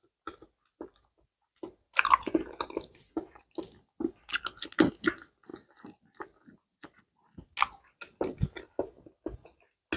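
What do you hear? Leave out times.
Eating bananas up close: peels pulled back and mouthfuls of soft banana bitten and chewed, with wet mouth sounds, coming in bursts separated by short pauses.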